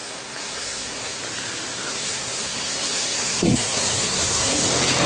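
Steady rain hiss, with a car approaching on the wet road: its tyre spray swells and is loudest near the end. A brief low thump comes a little over halfway through.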